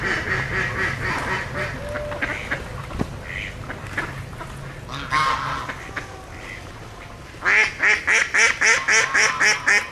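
Ducks quacking: soft, scattered calls at first, then a loud, rapid run of quacks, about four a second, starting near the end.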